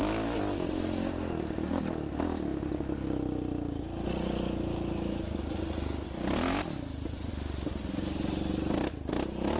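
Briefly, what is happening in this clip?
A sport quad's single-cylinder engine being ridden hard over a trail, its revs rising and falling again and again as the throttle is worked. Now and then there are clattering knocks.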